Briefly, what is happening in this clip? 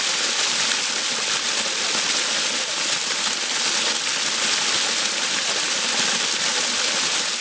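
Small waterfall sheeting down a sandstone rock face into a shallow pool.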